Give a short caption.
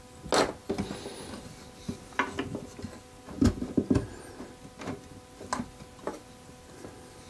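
Handling of a wooden spoked wheel as a wooden wedge is pushed into a rim joint to spread it.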